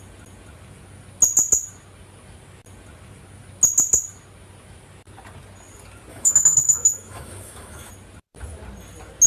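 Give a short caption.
Philippine hanging parrot (kulasisi) calling.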